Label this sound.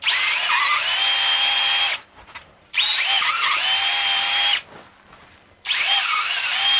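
cordless drill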